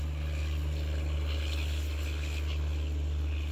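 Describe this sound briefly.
Motorcycle engine running steadily with wind rumbling on the microphone as it rides.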